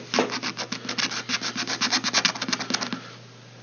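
A coin scratching the coating off a lottery scratch-off ticket in a fast run of short rubbing strokes, stopping about three seconds in.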